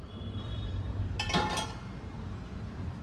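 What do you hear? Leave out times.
Plates and other kitchen utensils clattering and clinking as they are set one after another into a dishwasher's lower rack. About a dozen separate clanks come at irregular intervals, some ringing briefly after the hit.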